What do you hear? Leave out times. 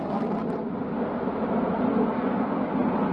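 Eurofighter Typhoon jet fighter's twin EJ200 turbofans running in afterburner, a loud, steady rumble as the jet pulls away.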